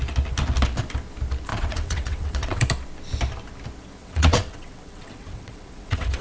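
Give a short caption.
Typing on a computer keyboard: quick runs of keystroke clicks with a few short pauses, over a low steady hum.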